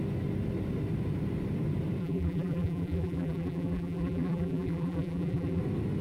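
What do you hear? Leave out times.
Jet airliner cabin noise on the approach to landing: the engines and rushing airflow make a steady low rumble, with a faint steady hum over it.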